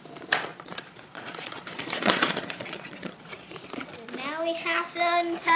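Cardboard packaging crinkling and scraping as a toy box is pulled open by hand, with a couple of louder scrapes. Near the end a child's voice holds one long note.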